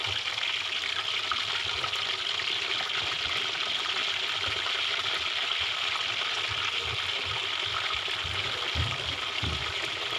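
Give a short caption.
Chicken pieces frying in hot oil in a wok: a steady sizzle and bubbling.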